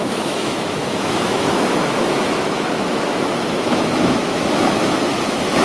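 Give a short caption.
Mediterranean sea waves breaking on rocks: a continuous rush of surf that swells and eases with each wave as it crashes and drains off the rocks.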